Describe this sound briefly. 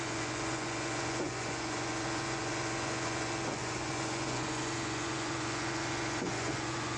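Diesel engine of a concrete line pump running steadily.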